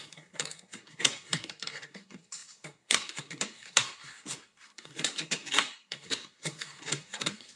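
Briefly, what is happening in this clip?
Rapid, irregular clicking and scraping of metal being worked by hand, knocking burrs off the slots of the masonry saw's metal parts.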